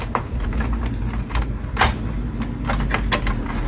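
Light clicks and taps of a sheet-metal cover plate being slid back into an all-in-one PC's metal chassis and tucked under its edge, with one sharper click about two seconds in.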